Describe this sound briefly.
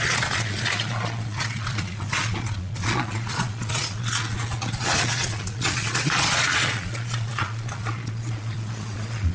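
Gift-wrapping paper being torn and crumpled off a small, tightly wrapped box by hand, in irregular rustling bursts.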